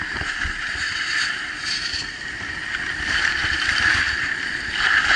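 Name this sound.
skis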